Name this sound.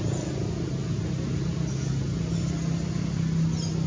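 vehicle engine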